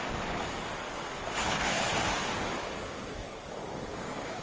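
Small waves breaking and washing up a sandy beach: a steady surf rush that swells into a louder wash about one and a half seconds in, then eases off.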